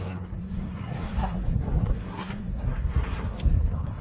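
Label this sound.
footsteps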